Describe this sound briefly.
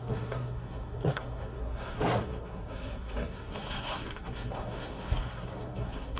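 Plastic cello-wrapped Panini Prizm card packs crinkling and rustling as they are lifted out of their cardboard display box and stacked by hand, with irregular light clicks and a few sharper knocks.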